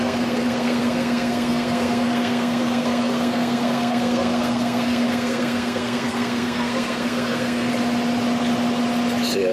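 Steady hum of a small motor running, with a constant low tone and a fainter higher tone over an even hiss.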